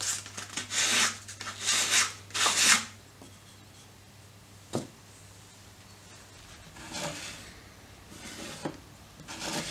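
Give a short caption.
Fine-toothed hand saw cutting through a small wooden block flush with a pine surface in rapid back-and-forth strokes.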